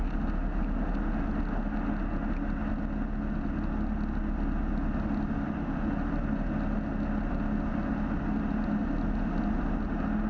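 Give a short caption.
Light aircraft's Rotax 912 four-cylinder engine and propeller at takeoff power, heard inside the cabin.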